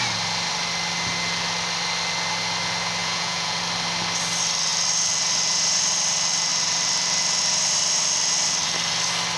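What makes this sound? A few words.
belt sharpener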